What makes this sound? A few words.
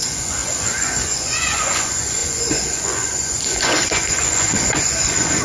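rustling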